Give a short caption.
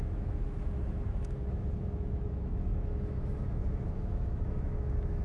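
Steady road noise of a car driving at highway speed, heard from inside the cabin: a continuous low rumble of tyres and engine, with a faint hum that drifts slightly in pitch.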